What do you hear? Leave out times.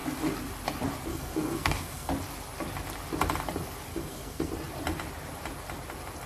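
Chopped tomatoes, green peppers and onion with tomato paste sizzling in oil in a pot.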